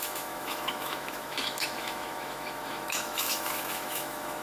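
Biting and chewing a crispy fried chicken wing close to the microphone: scattered crunches and wet chewing clicks, with two sharper crunches about two and three seconds in, over a steady low hum.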